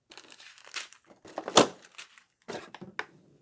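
Rustling and crinkling of plastic packaging as parts and a thin vacuum-formed plastic insert tray are taken out of a cardboard box. A sharp crackle comes about one and a half seconds in.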